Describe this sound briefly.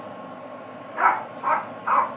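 A dog barking offscreen.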